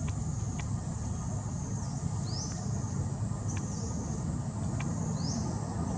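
Steady high-pitched insect drone, with a few rising sweeps into it, over a low rumble.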